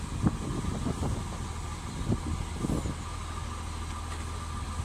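Irish Rail 22000 Class InterCity diesel railcar idling at the platform, a steady engine hum, with a few knocks in the first three seconds.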